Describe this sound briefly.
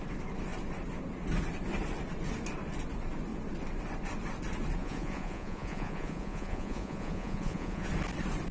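Executive coach driving at road speed, heard from inside the cabin near the front: a steady mix of engine, tyre and road noise with frequent light rattles and clicks.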